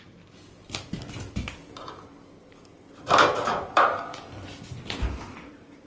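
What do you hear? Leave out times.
Wire pet cage rattling and its plastic tray and slatted floor knocking as the door is handled and a cat steps through. Scattered clicks and knocks.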